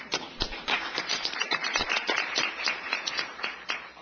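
Audience applauding, many separate hand claps that thin out and fade toward the end.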